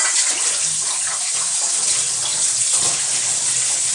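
Rice vermicelli noodles frying in a pan with a steady sizzling hiss while a spatula stirs and tosses them.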